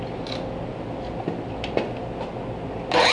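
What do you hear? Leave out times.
Power sander grinding down the sharp face of the steel door-latch catch on the doorpost.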